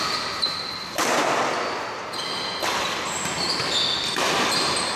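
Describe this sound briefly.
Badminton rally: rackets striking the shuttlecock in a series of sharp hits at uneven intervals, with shoes squeaking on the court floor, echoing in a large hall.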